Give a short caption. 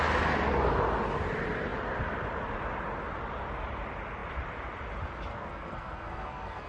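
Claas Axion 870 tractor engine working steadily under load as it pulls a reversible plough through the soil.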